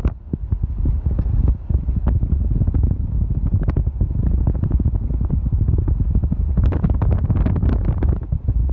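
Car driving over a rough dirt and gravel track, heard from the car: a heavy steady low rumble with wind buffeting the microphone and frequent irregular knocks and rattles from the bumpy surface.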